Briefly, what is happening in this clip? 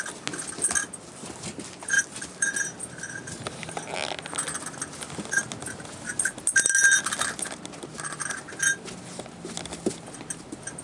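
Rough collie puppies play-fighting, their paws scuffling on the pen's pads.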